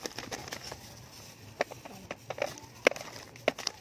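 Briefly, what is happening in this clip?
Plastic candy wrappers and a plastic bag crinkling and clicking in irregular short bursts as wrapped candies are handled and counted one by one.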